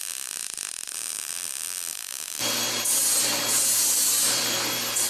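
MIG welder crackling while laying a weld on steel. Then a drill press motor hums steadily while its bit cuts through steel flat bar in two spells. Near the end comes a single sharp hammer strike on steel.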